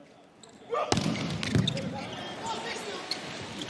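A volleyball struck hard about a second in, the serve, then more ball contacts during the rally over a loud arena crowd shouting and cheering.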